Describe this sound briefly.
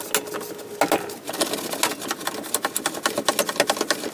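Workshop glue-up handling noise. Scattered knocks as oak table parts are fitted together.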